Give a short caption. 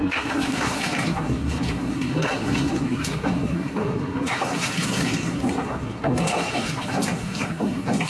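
Water running from a faucet hose and splashing as a wet dog is rinsed and scrubbed in a concrete sink.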